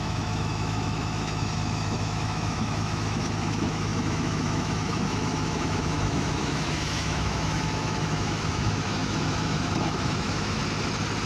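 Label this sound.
motor grader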